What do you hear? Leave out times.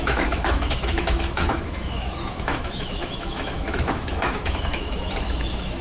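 Computer keyboard typing.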